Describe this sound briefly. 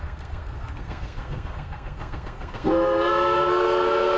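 Steam train hauled by East Broad Top #16, a Baldwin 2-8-2 Mikado, running past with a steady low rumble and wheels clacking on the rails.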